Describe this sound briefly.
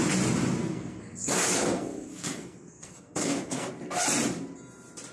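Sheet-steel cabinet parts banging and clattering as they are handled and fitted together.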